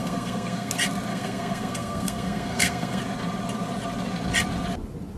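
A steady mechanical hum of several held tones, with a sharp click about every two seconds; it cuts off suddenly about four and a half seconds in.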